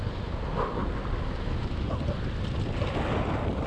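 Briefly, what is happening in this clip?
Wind buffeting the microphone over the steady rolling and rattling noise of a mountain bike riding down a dirt trail.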